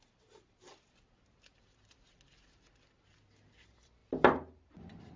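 Masking tape being pulled off the roll and pressed around small metal parts: faint rustles and short rips. About four seconds in comes a brief loud thump, followed by a steady low noise.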